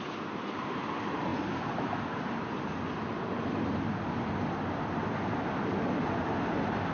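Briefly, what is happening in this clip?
Double-stack intermodal freight train's well cars rolling past, a steady rumble of steel wheels on rail, with cars passing on the road in front.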